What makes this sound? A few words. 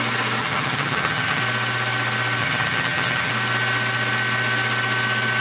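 metal lathe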